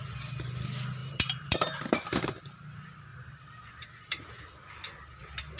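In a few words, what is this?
brake caliper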